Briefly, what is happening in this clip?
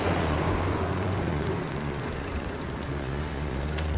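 Road traffic alongside a bicycle.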